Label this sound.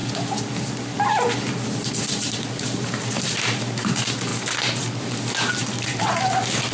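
puppy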